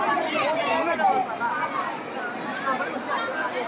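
Many voices talking at once: crowd chatter in a large hall, with no single voice clear.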